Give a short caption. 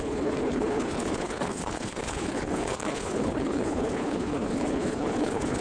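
Hard plastic wheels of a Bobby-Car ride-on toy rolling fast downhill over asphalt: a loud, steady rumbling drone.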